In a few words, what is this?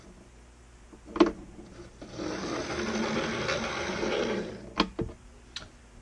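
model train motor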